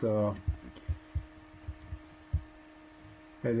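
A man's brief speech at the start and end, and between them a quiet pause with a steady low hum and four or five soft, short, low thumps.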